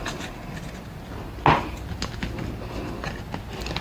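Hands handling baseball cards and a foil wax pack: faint rustles and light ticks, with one sharp tap about one and a half seconds in.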